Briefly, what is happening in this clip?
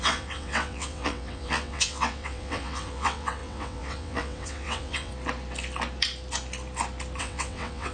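Close-up biting and chewing on spicy braised duck feet: wet crunching and frequent sharp clicks of teeth and cartilage, over a steady low hum.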